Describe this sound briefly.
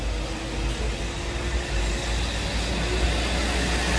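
Low, steady rumble of a vehicle engine running nearby.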